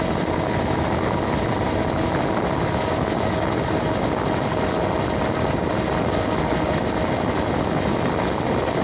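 Homemade DC-motor fan running steadily at full speed, its blades making a constant whir with a faint steady hum running through it.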